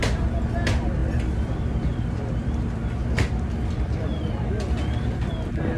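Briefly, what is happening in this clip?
Steady low rumble of fire apparatus engines running at a fire scene, with scattered sharp knocks and bangs and repeated short high chirps that rise and fall.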